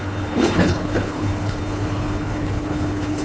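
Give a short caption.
1992 Schindler elevator arriving at a floor.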